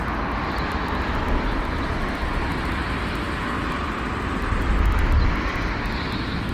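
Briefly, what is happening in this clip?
Airbus A340-313's four CFM56 jet engines running at low taxi power: a steady jet noise that fades in and holds.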